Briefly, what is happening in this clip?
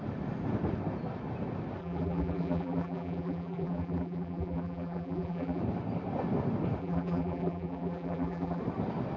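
Indian Railways trains at speed, heard from the window of a moving passenger coach. The coach's wheels rumble and clickety-clack over the rails, and a goods train of covered wagons rolls past close alongside on the next track.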